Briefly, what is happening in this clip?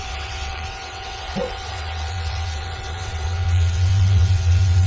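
A small airbrush compressor runs with a steady electric hum, under the hiss of an airbrush spraying mica paint.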